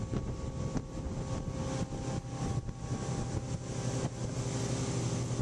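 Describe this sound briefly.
Motorboat engine running steadily at towing speed, with wind buffeting the microphone and the rush of the wake.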